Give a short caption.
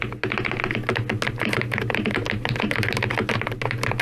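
Fast, continuous typing on an Ikki68 Aurora R2 mechanical keyboard fitted with linear switches, with dense irregular keystroke clacks.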